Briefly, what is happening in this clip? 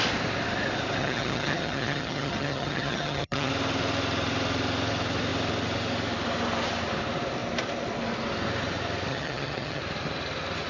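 Honda CB500X's parallel-twin engine running under way, its note stepping up and down as the rider changes throttle and gears.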